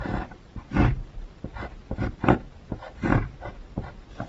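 Pencil lead scratching across notebook paper on a wooden surface, writing capital letters in about a dozen short, faint strokes with brief pauses between them.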